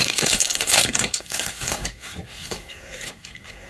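A foil trading-card pack wrapper crinkling and tearing open in a quick run of rustles, dying away after about a second and a half into faint handling of the cards.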